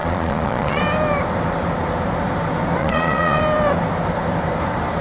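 A cat meowing twice: a short meow about a second in, then a longer, steadier meow about three seconds in, over steady low background noise.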